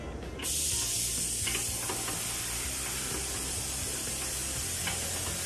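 A steady high hiss, like escaping air or a spray, starts abruptly about half a second in and keeps going, with a few faint clicks over it.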